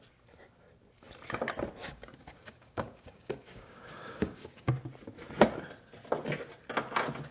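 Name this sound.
clinking objects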